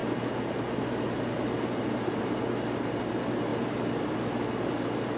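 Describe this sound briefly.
Pool pump running steadily with water rushing through the plumbing: a constant motor hum under a dense rushing noise. The filter valve is set to waste, so the pump is flushing leftover vacuum debris out of the pipe.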